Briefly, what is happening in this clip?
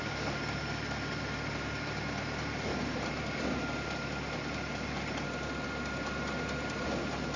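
A tractor engine driving a Dashmesh paddy thresher.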